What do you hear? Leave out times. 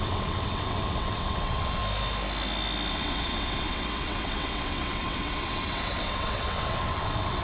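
Outdoor condensing unit of an R-410A central air conditioner running steadily, its compressor and condenser fan giving a constant hum with a steady whine, while the system is being recharged with refrigerant.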